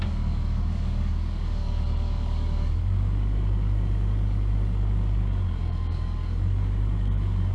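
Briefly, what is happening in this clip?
Truck engine running steadily at idle, a low rumble, with a few sharp knocks scattered through it.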